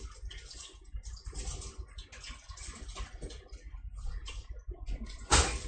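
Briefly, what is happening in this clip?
Hot frying oil crackling and sizzling in irregular pops over a steady low hum.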